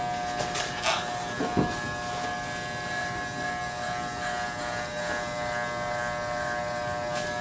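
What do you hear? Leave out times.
Electric hair clippers running with a steady buzzing hum as they cut short hair, partly worked over a comb.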